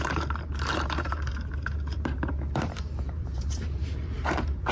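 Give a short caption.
A small plastic LOL doll figure handled and dipped into a cup of ice water: scattered scrapes and sharp clicks.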